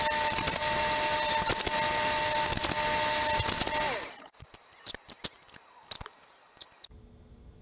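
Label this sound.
drill press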